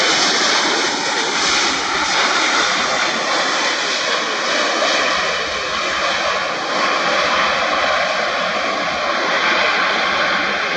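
Jet engines of a Boeing 757-200 during its landing rollout: a loud, steady rush of engine noise with a thin high whine running through it.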